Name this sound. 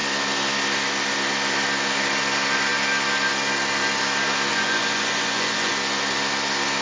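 CNC mill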